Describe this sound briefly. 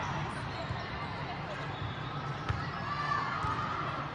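Indoor volleyball play: several sharp hits of the ball off hands and forearms, with short shoe squeaks on the court. These come over a steady background of voices and hum in a large, echoing hall.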